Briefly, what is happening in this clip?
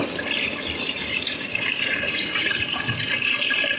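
Water pouring from a jerry can into the plastic wash tub of a small portable twin-tub washing machine holding wet clothes, filling it for the rinse cycle.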